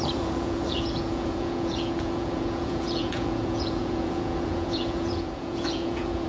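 Birds chirping, short falling chirps repeated every half second to a second, over a steady mechanical hum and low rumble.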